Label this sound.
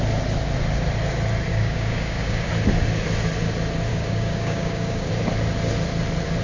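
vehicle engine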